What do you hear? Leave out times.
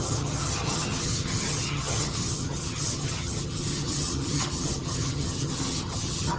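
Marker being wiped off a whiteboard.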